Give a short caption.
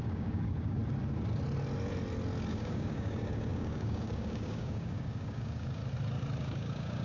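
ATV and side-by-side engines running and revving through deep mud and water, their pitch rising and falling as the throttle is worked.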